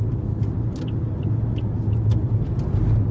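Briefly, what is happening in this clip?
Road noise of a moving car heard from inside the cabin: a steady low rumble of engine and tyres.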